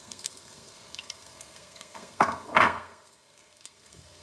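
Batter-coated bokful flowers frying in hot oil in a kadai: a steady sizzle with scattered crackles. About halfway through come two loud hissing bursts, a moment apart, as freshly battered pieces go into the oil.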